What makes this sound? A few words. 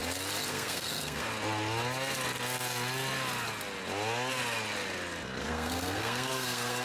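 brushcutter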